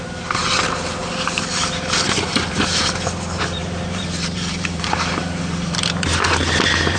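Paper pages of a car owner's manual being handled and turned: soft rustling with small clicks, and a sharp snap about six and a half seconds in as the book is shut.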